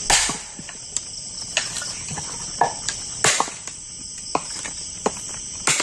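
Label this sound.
wood chopping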